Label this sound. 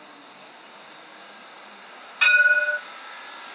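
tram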